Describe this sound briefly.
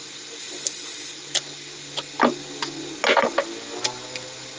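Scattered sharp clicks and snaps at irregular intervals as a plastic opening pick is worked along the glued back cover of a Xiaomi Redmi Note 8, over a faint steady hum.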